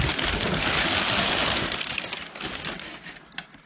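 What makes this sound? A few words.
packing paper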